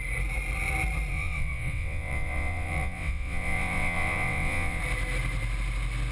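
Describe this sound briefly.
Caterham Seven's engine running hard on track, its pitch rising and falling again and again through acceleration, gear changes and braking. It is heard from inside the open cockpit, with a steady rush of wind over the car.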